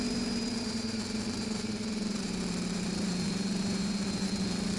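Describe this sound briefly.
Alien V2 FPV quadcopter's brushless motors and propellers buzzing loud and close, picked up by the camera on board, the pitch wavering up and down with the throttle.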